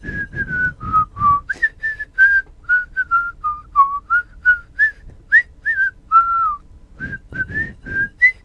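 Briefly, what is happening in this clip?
A person whistling a meandering tune in short phrases with brief pauses, the pitch wandering up and down. A soft low noise sits under it a few times.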